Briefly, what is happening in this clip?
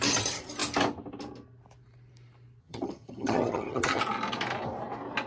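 A 1970 Gottlieb Batter Up electromechanical pinball machine in play: bursts of mechanical clacking from its solenoids and score reels, several with ringing scoring chimes, over a steady low hum.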